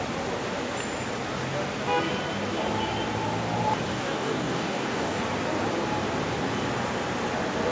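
Steady outdoor street noise, a constant hiss of traffic, with faint voices in the distance.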